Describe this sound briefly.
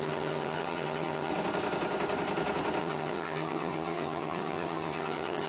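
CNY E900 computerized embroidery machine stitching a design: a rapid, even rattle of needle strokes over a steady motor hum.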